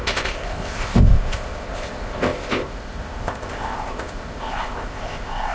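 A single heavy thump about a second in, with a few lighter knocks and clicks before and after it.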